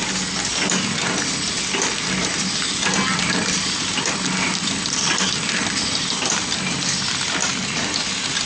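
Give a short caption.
Horizontal pillow-bag flow-wrap packing machine running steadily.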